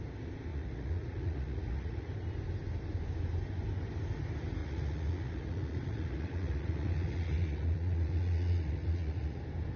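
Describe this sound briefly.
Steady low rumble of road and engine noise inside a moving car's cabin.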